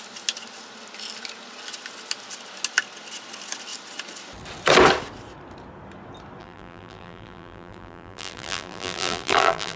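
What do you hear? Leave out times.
Gift-box unboxing: black tissue paper crinkling and cardboard packaging being handled and pulled apart, a dense crackle of small rustles.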